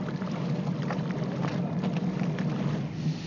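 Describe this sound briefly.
A boat's engine running steadily.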